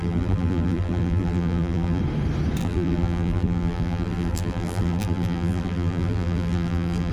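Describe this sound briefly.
Cabin noise inside a Boeing 787-8 airliner during the landing roll-out: a loud, steady low rumble of the jet engines, airflow and wheels on the runway, easing gradually as the aircraft slows.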